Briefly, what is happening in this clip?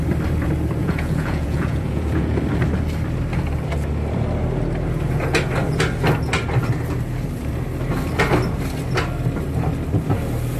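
KATO crawler excavator's diesel engine running steadily under digging work.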